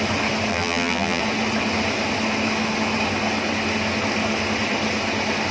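Steady hiss with a low hum under it, from a wok of curry gravy simmering on a lit gas burner.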